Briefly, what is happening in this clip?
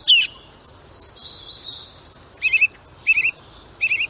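Small birds chirping and calling.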